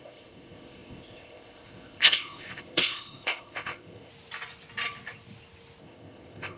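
Sharp metallic clanks: about six irregular strikes, each with a brief ring, the loudest two coming a little over one and a half and two and a half seconds in.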